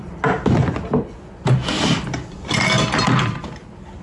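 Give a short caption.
Cosmetic bottles and jars being picked up and set down on a vanity table.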